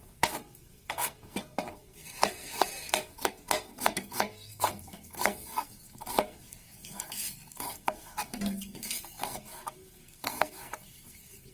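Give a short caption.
Knife slicing a red onion on a plastic cutting board.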